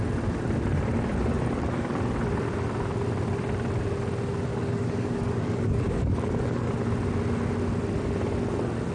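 Radial piston engines of taxiing Douglas DC-3 airliners, a steady low drone with a faint steady hum, and a brief thump about six seconds in.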